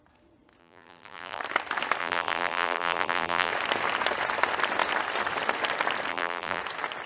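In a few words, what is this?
applause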